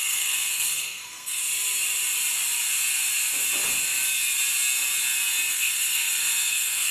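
A power tool runs steadily with a high-pitched whirring hiss during kitchen cabinet carpentry, dipping briefly about a second in and cutting off suddenly near the end.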